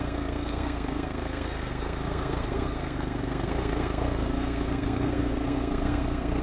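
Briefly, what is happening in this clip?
Royal Enfield Himalayan's single-cylinder engine running steadily as the bike is ridden along a rocky off-road trail.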